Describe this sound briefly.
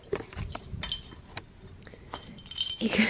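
A cat wand toy's plastic ball rattling and clicking as it is swung and knocked about.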